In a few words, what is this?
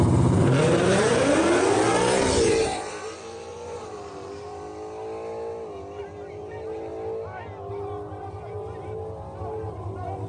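car engine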